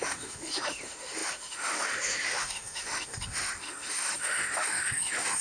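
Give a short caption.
Footsteps crunching on a dirt trail at a walking pace, with a few short bird chirps.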